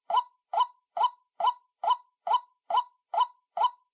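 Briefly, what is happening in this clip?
White-breasted waterhen call played as a lure from a small speaker.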